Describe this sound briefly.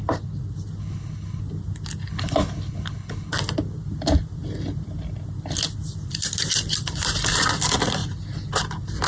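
Small handling noises from paper craft work: a card tag rustling and sliding on a cutting mat, with scattered sharp clicks of jewellery pliers as a metal charm is fitted onto the tag.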